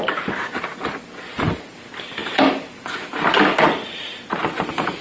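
Handling noise from a quadcopter's packing box and its parts: irregular knocks, scrapes and rustles, with a sharp knock about two and a half seconds in and a cluster of louder knocks a second later.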